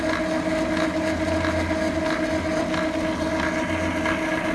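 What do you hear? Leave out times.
Epson L3150 inkjet printer running its power-cleaning cycle: the motor runs with a steady whine and faint regular ticking.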